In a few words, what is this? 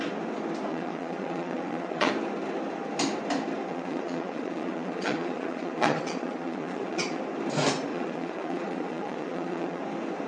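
metal clanking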